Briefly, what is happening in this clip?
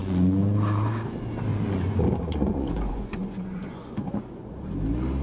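Car engine revving, heard from inside the cabin.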